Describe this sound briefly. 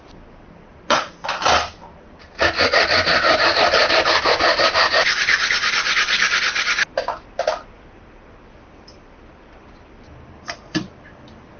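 Lotus root being grated on a flat metal grater over a stainless steel bowl.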